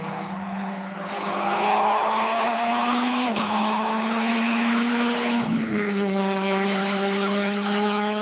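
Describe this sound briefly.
Rally cars at full attack on a tarmac stage, one after another: engines revving hard, climbing through the gears and dropping away on lift-off and braking, with some tyre squeal.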